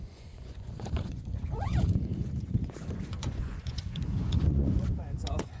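Golfers walking with stand bags of clubs on their shoulders: a steady low rumble of wind and movement on the microphone, with a few light clicks of clubs knocking in a carried golf bag and faint voices.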